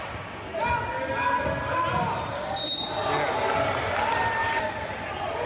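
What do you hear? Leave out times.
Basketball game in a large echoing gym: a ball bouncing on the court amid the voices of players and spectators. Three brief high-pitched tones cut through at intervals.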